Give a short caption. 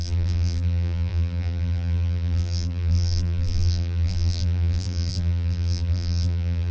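A bundle of conifer needles wet with paint, swept across paper in many short strokes at an uneven pace, over a steady low hum.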